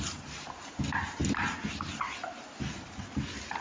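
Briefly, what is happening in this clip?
Whiteboard eraser rubbing across the board in a series of quick wiping strokes, with short high squeaks from the eraser on the board surface.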